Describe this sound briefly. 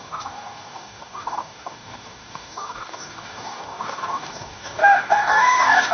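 Domestic turkeys gobbling.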